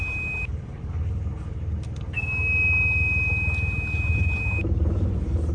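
Warning buzzer on a Yanmar engine panel giving a steady high beep that cuts off as the catamaran's diesel engines start: once, ending about half a second in, then again from about two and a half seconds to about five seconds. A low diesel engine rumble runs underneath and grows stronger near the end as the second engine comes in.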